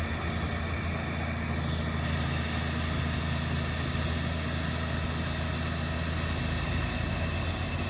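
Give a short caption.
Heavy diesel engines running steadily under load, a crawler bulldozer pushing a loaded dump truck that is stuck in mud: a continuous low, even drone.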